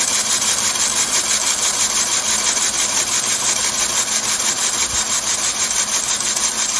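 3D-printed plastic mini beam engine running on compressed air: a steady rapid hiss and clatter of air exhausting from its cylinder and plastic linkages working, in fast even pulses.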